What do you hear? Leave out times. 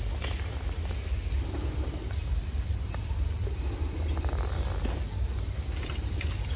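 Forest insects droning steadily on one high pitch, over a low steady rumble, with a few scattered small clicks.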